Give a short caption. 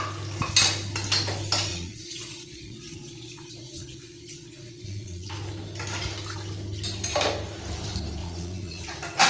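Dishes being washed by hand in a stainless-steel sink: ceramic plates, bowls and cutlery clink and clatter against each other and the sink. A tap runs in several spells as items are rinsed.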